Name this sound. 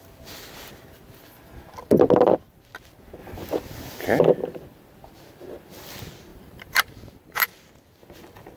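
rifle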